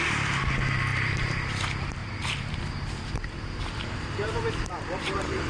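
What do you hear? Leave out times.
Road traffic: a motor vehicle passing on the main road.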